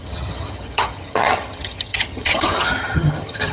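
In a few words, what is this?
cordless drill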